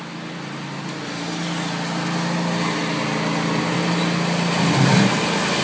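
Steady motor hum of a small motorized kiddie ride-on train, growing louder as it approaches.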